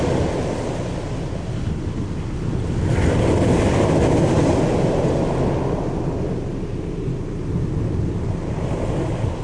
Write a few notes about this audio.
Situated right by the waters edge by rocky tide defences as the tide comes in. Lom Mikrousi microphones, Sound Devices Mix Pre 6ii recorder.